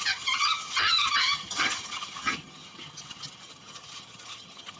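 A dog yelping and whimpering: a quick string of short, high-pitched yelps, loudest about a second in, that dies away after two or three seconds.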